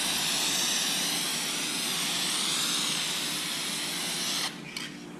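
Aerosol can of hydro-dipping activator spraying onto the print film floating on the water, one long steady hiss that cuts off near the end. A few light clicks follow.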